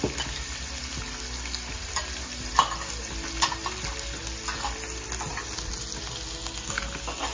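Food frying in a pan of hot oil: a steady sizzle with many small crackles and pops, and two sharper clicks about two and a half and three and a half seconds in.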